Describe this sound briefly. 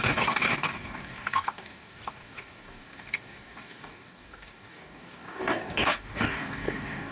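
Asko 770 dishwasher on a rinse cycle.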